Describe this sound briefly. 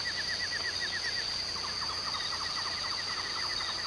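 Tropical forest ambience.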